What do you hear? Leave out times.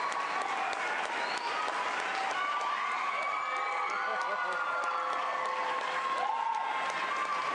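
Audience applauding and cheering, steady clapping with many high-pitched shouts and whoops over it.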